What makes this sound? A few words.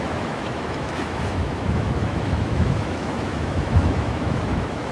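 ambient noise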